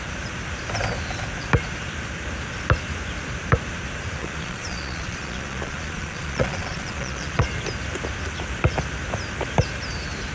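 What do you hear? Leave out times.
Basketball bouncing on an outdoor hard court.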